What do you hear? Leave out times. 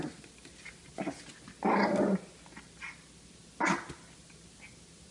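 Small dog, a Pomeranian, giving short sharp barks.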